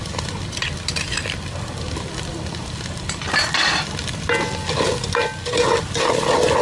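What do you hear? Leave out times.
Spice paste frying in oil in an aluminium pot, with a low sizzle, while a wooden spoon stirs and scrapes it, knocking against the pot.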